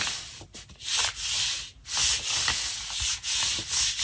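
Palms rubbing briskly over a paper manila envelope to press it down onto lightly glued fabric, a dry rustling swish repeated about twice a second.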